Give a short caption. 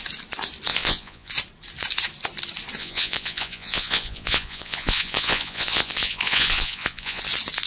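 Clear plastic lollipop wrapper being peeled and crinkled by hand.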